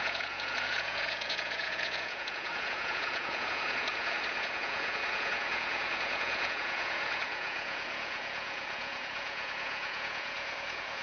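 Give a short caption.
Kawasaki ZZ-R1100's inline-four engine running as the motorcycle is ridden.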